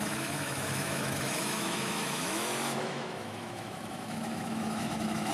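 Monster truck engine revving hard, its pitch rising and falling as the truck drives and turns on the dirt, easing off briefly about three and a half seconds in.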